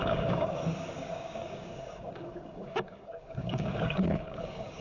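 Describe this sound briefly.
Scuba diver breathing through a regulator underwater.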